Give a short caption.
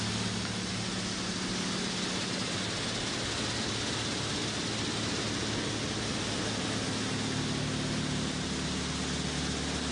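Steady machinery noise: a low engine-like hum that shifts in pitch a few times, over a loud, even hiss.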